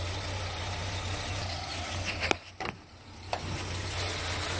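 Ford 460 big-block V8, converted to run on propane, idling with a steady low hum. About two and a half seconds in, a knock of the camera being handled briefly muffles everything, with a second knock about a second later.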